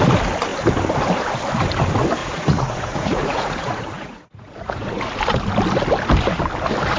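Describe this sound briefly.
Kayak paddle strokes splashing in the water, an irregular wash of splashes and drips, in three stretches broken by two short gaps.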